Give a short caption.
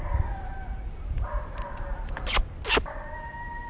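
Hunting dogs baying and howling in long, drawn-out calls, one after another: the pack giving tongue at game it has stopped.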